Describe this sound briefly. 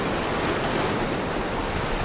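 Surf breaking on a sandy beach.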